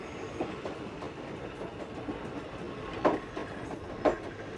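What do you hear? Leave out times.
Passenger train coaches rolling past on the track: a steady rumble with a few sharp clanks.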